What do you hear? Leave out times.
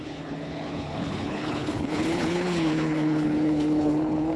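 Rally car engine, a turbocharged Mitsubishi Lancer Evolution, revving hard through gear changes on a loose dirt stage. The pitch rises and falls again and again.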